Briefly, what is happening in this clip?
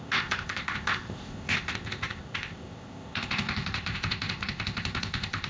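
Typing on a custom KBD8x MKII mechanical keyboard with a polycarbonate plate, lubed Gazzew Boba LT linear switches and PBT keycaps: a fast stream of deep, thocky key strikes.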